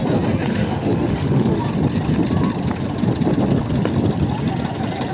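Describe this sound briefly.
Steady rumbling noise on a moving phone's microphone, typical of wind and handling while jogging, with people's voices in the background.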